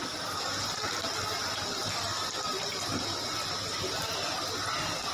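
Breadcrumb-coated bread cubes deep-frying in hot oil in a wok over a low-medium flame: a steady sizzle with small crackles.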